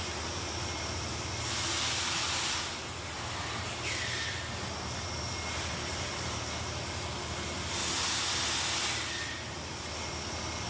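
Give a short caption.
Thermoforming machinery running in a plastics plant: a steady, loud low hum.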